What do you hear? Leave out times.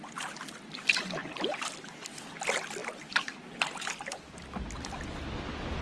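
Kayak paddling on slack water: irregular small splashes and drips as the paddle blades dip and lift.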